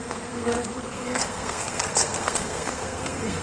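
Honeybees buzzing around an opened hive, with single bees flying close past now and then with a falling pitch. A few light clicks sound over the buzzing.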